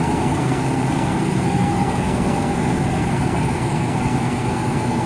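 Fahr M 44 combine harvester's engine idling steadily, with a steady whine over it.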